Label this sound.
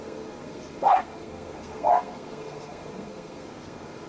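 dog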